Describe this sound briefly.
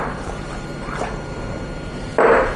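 Small metal dosing cup being handled and set in place under a coffee grinder's outlet.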